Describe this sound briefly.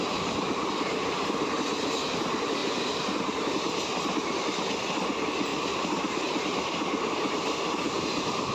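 Passenger coaches of the Pinakini Superfast Express running past at speed, a steady loud rush of steel wheels on the rails.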